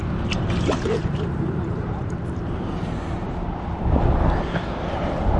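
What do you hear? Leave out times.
Steady low hum of a boat motor running, over rumbling water and wind noise, with a few short knocks.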